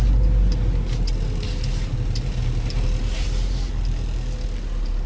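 Car engine and road rumble heard from inside the cabin while driving: a deep, steady drone with a faint steady hum above it.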